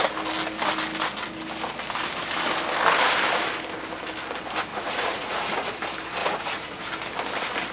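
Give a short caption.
Crinkly rustling of a PVC sauna suit and costume fabric as a jacket is pulled off a hanger and put on, in uneven surges.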